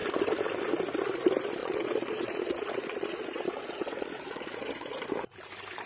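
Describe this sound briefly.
Shallow stream water trickling and splashing over flat rock.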